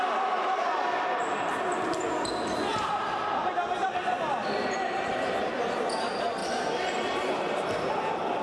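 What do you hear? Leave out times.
Futsal ball thudding and bouncing on a sports-hall floor, with short high squeaks of court shoes and indistinct shouts of players, all echoing in a large hall.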